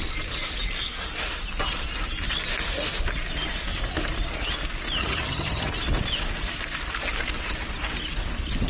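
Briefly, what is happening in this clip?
Touring bicycle rattling and clattering over a rough, unpaved road, with many scattered knocks over a steady low rumble.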